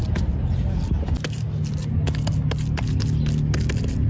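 Hands patting and slapping wet cow dung into a round dung cake: a quick irregular series of sharp wet pats, over a steady low hum.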